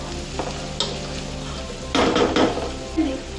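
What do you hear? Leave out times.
Wooden spatula stirring and scraping fried rice in a large non-stick pot, with the rice sizzling as it fries. Scattered scrapes throughout.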